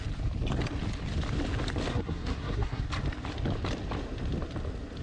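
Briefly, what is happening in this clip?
Wind rushing over the camera microphone with the rumble of a mountain bike's tyres on loose dry dirt on a fast descent, and frequent sharp knocks and rattles from the bike over bumps.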